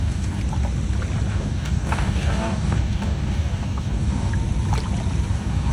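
A steady low rumble with faint scattered clicks.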